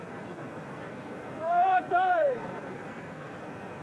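Steady murmur of a large street crowd, with a man's loud shouted call of two drawn-out syllables about two seconds in: a capataz calling a command to the costaleros beneath the float before it is lifted.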